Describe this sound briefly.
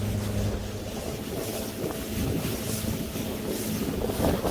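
Motorboat engines running with a steady low hum, over wind buffeting the microphone and choppy water.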